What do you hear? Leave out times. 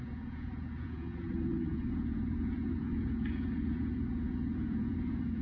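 Steady low hum of machinery in a plant room.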